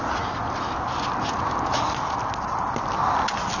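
Stew being ladled from a cast iron Dutch oven into a bowl: a few sharp clicks of the ladle against the pot and bowl in the second half, over a steady low hiss.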